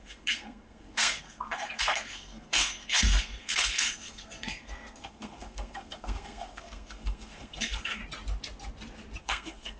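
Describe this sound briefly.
A dog scratching itself with a hind leg: a quick run of soft ticks and scratches.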